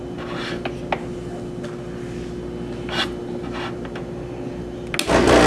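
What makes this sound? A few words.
espresso machine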